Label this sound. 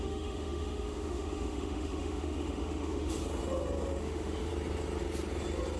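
truck engine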